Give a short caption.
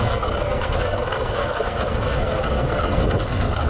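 Wind buffeting a GoPro action camera's microphone while a cyclocross bike is ridden at race pace over rough ground: a steady low rumble with a hiss above it.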